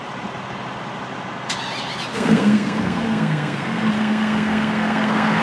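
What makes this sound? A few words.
car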